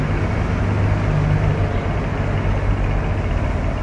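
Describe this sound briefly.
Gravity-feed air spray gun spraying primer.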